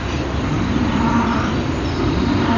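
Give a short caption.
Bees buzzing close by, their hum rising and falling in pitch as they fly about, with faint high chirps in the background.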